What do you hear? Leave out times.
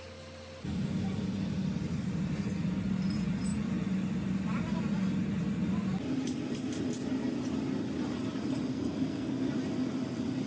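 Loud, steady drone of workshop machinery.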